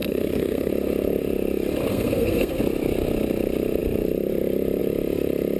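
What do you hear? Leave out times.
Enduro dirt bike engine running steadily while riding a dirt trail, its pitch rising and falling a little with the throttle, heard from the rider's helmet.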